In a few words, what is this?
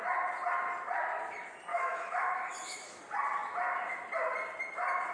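animal calls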